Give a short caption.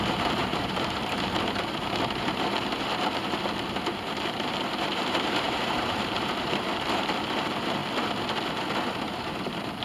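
Rain falling on a car's roof and windows, heard from inside the cabin as a steady hiss.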